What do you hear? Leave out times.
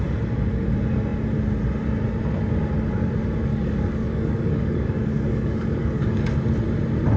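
Heavy diesel machinery running steadily.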